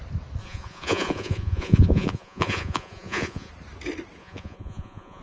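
Wind rumbling on the phone microphone, with a stronger gust about one and a half seconds in. A few knocks and rustles in the middle.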